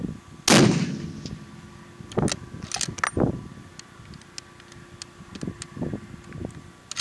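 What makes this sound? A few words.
rifle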